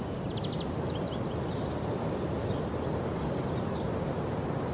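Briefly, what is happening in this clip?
Outdoor ambience: a steady low rumbling noise.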